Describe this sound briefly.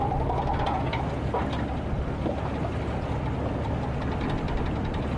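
A fishing boat's engine running with a steady low chug.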